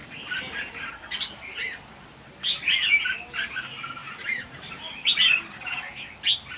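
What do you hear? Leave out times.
A flock of red-whiskered bulbuls calling constantly.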